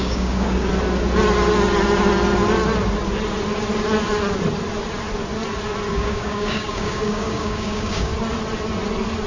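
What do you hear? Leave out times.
A swarm of bees buzzing as they forage on maize tassels: a steady wingbeat hum whose pitch wavers up and down as individual bees fly close and away.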